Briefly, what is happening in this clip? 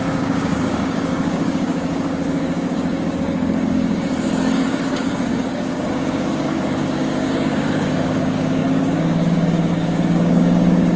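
Mitsubishi Fuso tanker truck's diesel engine running as the truck backs down a steep hill it could not climb, its note slowly rising and falling.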